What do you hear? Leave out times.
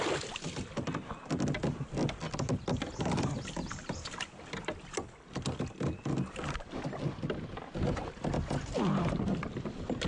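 Water splashing and sloshing around a kayak, with many irregular knocks and clunks against the hull.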